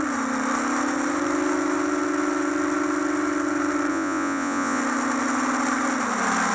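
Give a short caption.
FPV drone's electric motors and propellers whining, the pitch rising and falling constantly with the throttle.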